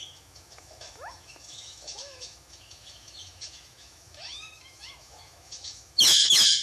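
Pakistani ringneck parakeet making soft chirps and short gliding whistles, then two loud harsh squawks in quick succession near the end.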